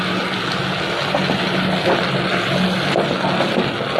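Mixed vegetables sautéing in a steel pressure-cooker pot: a soft steady sizzle with a low hum under it. A spoon clacks against the pot a few times in the second half as the vegetables are stirred.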